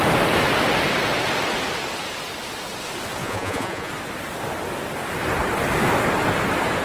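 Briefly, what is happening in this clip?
Sea waves breaking and washing over a rocky shore, swelling and ebbing in about five surges.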